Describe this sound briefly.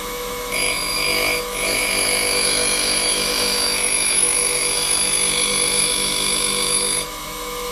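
Bench grinder with a diamond wheel running steadily with a hum, while a milling cutter's flute is fed against the wheel to grind its secondary clearance.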